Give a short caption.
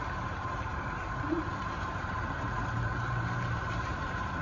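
A steady mechanical hum with a faint high-pitched whine over it.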